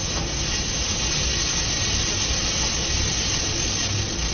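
RONXS rechargeable electric arc lighter with its arc running: a faint, steady high-pitched hiss, normal for the lighter in use.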